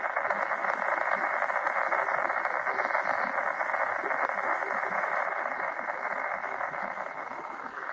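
Steady static hiss squeezed into a narrow midrange band, like a radio tuned between stations. It dips briefly near the end and comes back.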